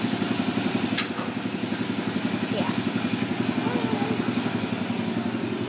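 An engine idling with a steady, rapid low pulse, and one sharp click about half a second in.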